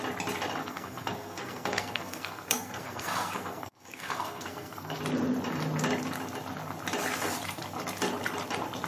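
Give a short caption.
Thick sugary fruit chutney bubbling in a metal kadai while a metal spatula stirs and presses the fruit pieces, with repeated short scrapes and taps against the pan.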